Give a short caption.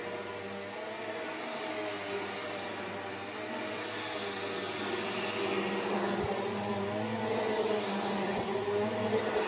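Bissell PowerForce Helix bagless upright vacuum with its 10-amp motor running steadily, its whine wavering slightly in pitch and loudness as it is pushed back and forth over thick shag carpet.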